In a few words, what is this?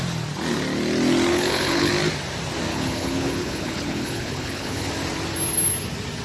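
vehicle engine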